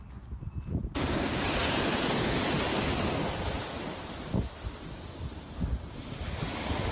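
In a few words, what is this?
ocean surf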